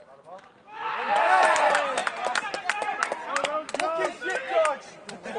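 Footballers shouting and cheering as a goal is scored, breaking out suddenly about half a second in, loudest just after, with scattered sharp claps among the voices and dying down near the end.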